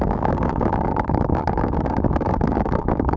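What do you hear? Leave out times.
Steady wind noise on an action camera's microphone, with the rumble of mountain-bike tyres rolling fast over a gravel road.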